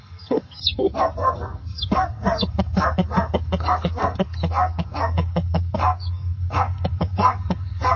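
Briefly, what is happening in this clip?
Mother hen clucking to her chicks, under a week old, which peep in short, high, falling chirps.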